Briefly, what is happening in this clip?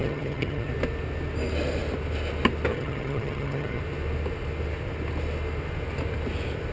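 Scattered light clicks and knocks of hand work on the intake parts.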